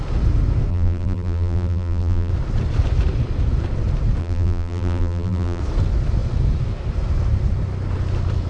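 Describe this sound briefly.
Wind buffeting the microphone of a camera moving along at skating speed: a loud, steady, gusting low rumble with a fainter hiss over it.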